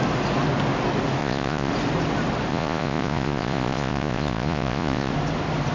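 Container ship's engines running as it passes, a steady low hum under a haze of wind and water noise.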